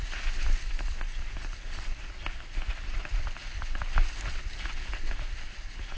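Mountain bike rolling fast down a bumpy grass trail: the bike clatters with many irregular clicks and knocks as it hits the bumps, over a steady low rumble of wind on the action-camera microphone.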